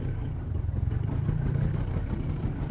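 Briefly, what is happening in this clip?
Single-cylinder diesel engine of a homemade three-wheeled công nông truck, loaded with sand, running with a steady, rapid chugging as it crawls along.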